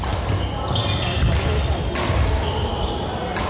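Badminton rally on a wooden sports-hall floor: several sharp racket strikes on the shuttlecock, with sports shoes squeaking on the floor between them and a short echo after each hit.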